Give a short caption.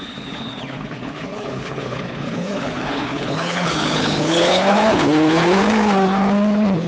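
Rally car's engine approaching at speed, getting steadily louder and climbing in pitch through several upshifts.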